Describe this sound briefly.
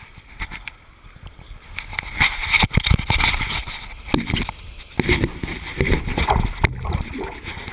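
Stand-up paddle strokes in the water.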